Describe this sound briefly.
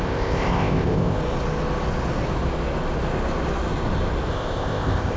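Steady vehicle and traffic noise while moving along a city street, with a faint steady engine hum under the road noise.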